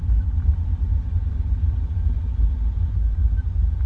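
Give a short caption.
1991 Isuzu Trooper driving on a dirt two-track, heard from inside the cab: a steady low engine and road rumble with scattered light knocks.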